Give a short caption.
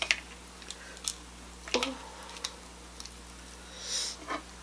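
Cooked king crab leg shells being snapped by hand and cut with kitchen scissors: scattered sharp cracks and snips at an irregular pace, over a steady low hum.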